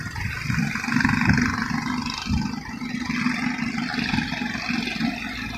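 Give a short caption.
An engine running.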